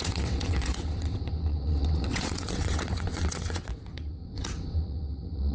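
A shiny plastic toy blind bag being torn open and crinkled by hand, rustling in uneven bursts, with a single light click about four and a half seconds in.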